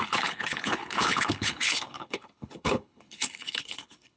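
Plastic toy packaging crinkling and crackling as it is torn open and a die-cast Hot Wheels monster truck is pulled out, with small clicks of plastic and metal. Busy for the first two seconds, then a few scattered clicks.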